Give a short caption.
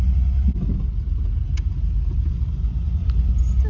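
Car in motion heard from inside the cabin: a loud, steady low rumble of engine and road noise, with a single sharp tick a little past the midpoint.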